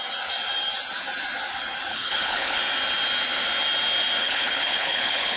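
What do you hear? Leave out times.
Milwaukee M18 cordless heat gun running steadily, a fan whir with a thin high whine, heating vinyl stickers on plastic panels to soften the adhesive for peeling.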